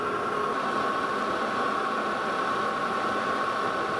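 Metal lathe running steadily with a high, even whine, its spinning workpiece being center-drilled from a drill chuck in the tailstock to start the hole before drilling out the inside.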